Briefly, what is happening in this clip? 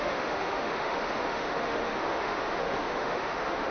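Shallow, clear mountain river running over stones and gravel.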